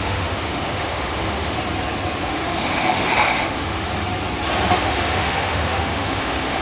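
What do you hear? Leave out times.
A 1999 Rollomatic 600x CNC tool and cutter grinder running in its enclosure: a steady low machine hum with a hiss of coolant that swells and fades now and then.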